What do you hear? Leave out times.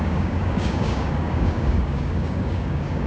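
Steady low rumble of a tram in motion, heard from inside the car, with a few brief higher hisses along the way.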